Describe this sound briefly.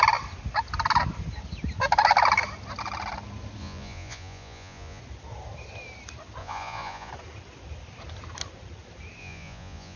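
A flock of sandhill cranes calling.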